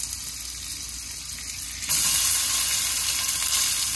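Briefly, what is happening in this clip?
Food sizzling as it fries in a hot pan, spliced from several clips.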